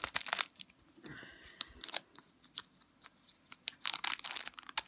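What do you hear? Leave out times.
Foil wrapper of an Upper Deck Portfolio hockey card pack crinkling and being cut open with scissors, in several bursts of crackling separated by short pauses.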